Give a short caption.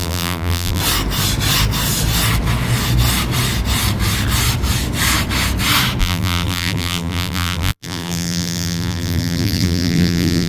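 Stiff hand brush scrubbing a wet carpet in quick, even rhythmic strokes.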